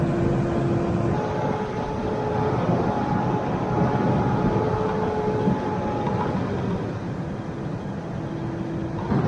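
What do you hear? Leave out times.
John Deere loader tractor running under load as it drives up onto a pile of cracked high-moisture corn to pack it: a heavy engine and drivetrain noise with a steady whine that shifts pitch several times, louder in two stretches as the tractor works.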